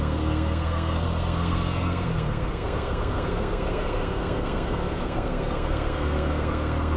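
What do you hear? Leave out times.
Motorcycle engine running under way.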